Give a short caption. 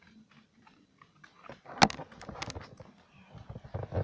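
A dog mouthing and chewing a rubber Kong toy right up against the microphone: a quiet start.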